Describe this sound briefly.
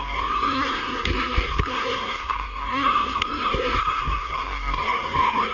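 Dirt bike engine heard from on board, revving up and falling back again and again as the bike is ridden over a rough trail, with occasional knocks from the bumps.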